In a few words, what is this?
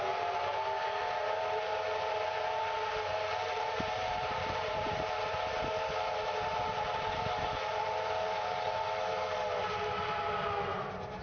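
steam locomotive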